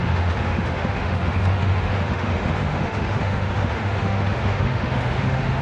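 Fireworks display heard from across the water: rows of fan-shaped fountain and comet effects firing continuously, making a steady rushing rumble and hiss with no single loud bang.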